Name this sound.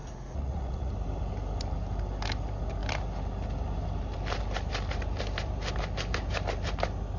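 food pouch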